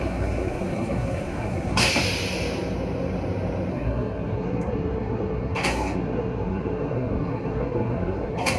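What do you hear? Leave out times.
M7 railcar restroom fixtures in use over a steady train hum.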